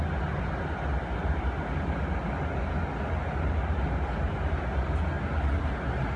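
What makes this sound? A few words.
tram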